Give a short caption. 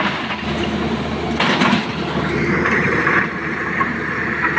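Sany crawler excavator's diesel engine running under load, with its bucket scraping and clattering through blasted rock.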